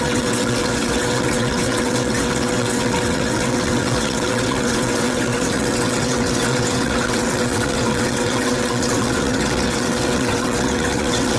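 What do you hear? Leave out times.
Aquarium equipment running: water trickling steadily under a constant low hum, with no change throughout.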